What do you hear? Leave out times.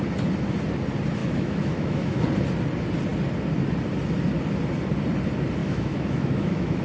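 Steady low rumble of a diesel-hauled train, heard from inside the passenger coach.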